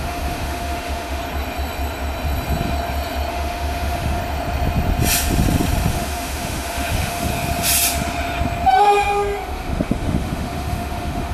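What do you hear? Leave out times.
A train running with a steady low, pulsing rumble and a long, thin, steady whine.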